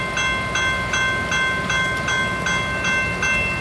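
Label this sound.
crossing bell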